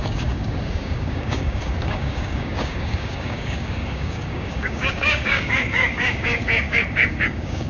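A duck quacking: a rapid run of about a dozen quacks, roughly five a second, starting about halfway through and stopping a little before the end.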